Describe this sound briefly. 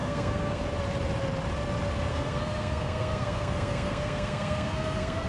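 Quadcopter drone's motors and propellers whining steadily in flight, the pitch wandering slightly and dipping briefly a couple of times as the throttle changes, over a rush of wind noise on the microphone.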